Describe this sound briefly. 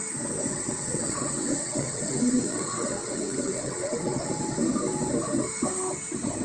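Ultimaker 2 3D printer running: its cooling fans give a steady hiss while the print head's stepper motors move it in short pitched whirs and chirps.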